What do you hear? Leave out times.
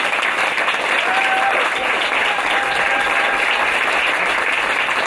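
Audience applauding.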